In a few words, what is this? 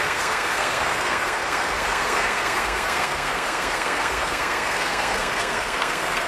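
audience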